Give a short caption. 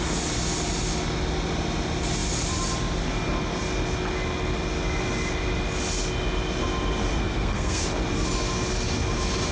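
A Semboku Rapid Railway electric commuter train pulling out of a terminus platform and rolling past.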